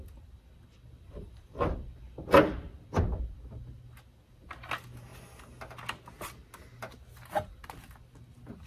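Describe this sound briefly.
Knocks, clicks and several dull thumps as a van window, held by suction-cup lifters, is handled and knocked into the sheet-metal frame of a sliding-door opening.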